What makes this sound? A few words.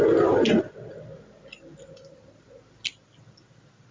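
chewing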